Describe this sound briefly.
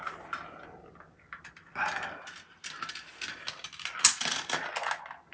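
GraviTrax marble run in action: steel marbles rolling along plastic rails and dropping through the plastic track pieces, making irregular clicks, clacks and short rattles with brief pauses between them.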